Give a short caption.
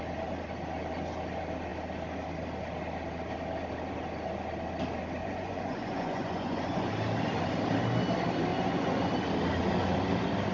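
Ikarus 260 city bus's diesel engine idling steadily, heard from inside the passenger cabin.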